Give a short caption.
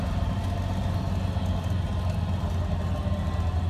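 Cessna 206's six-cylinder piston engine and propeller running steadily at low power, heard from inside the cabin as the plane rolls along the runway.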